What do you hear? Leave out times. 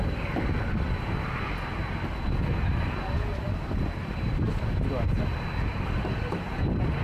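Steady rumble of jet aircraft engines with a faint high whine running through it, under indistinct voices.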